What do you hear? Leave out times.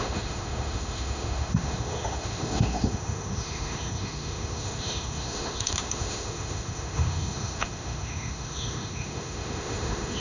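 Honey bees buzzing faintly around open hives, with a handful of sharp knocks from wooden hive boxes being handled.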